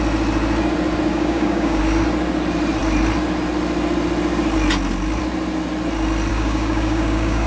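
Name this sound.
backhoe engine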